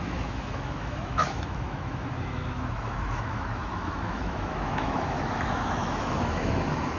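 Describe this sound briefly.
Road traffic running alongside: a car passes.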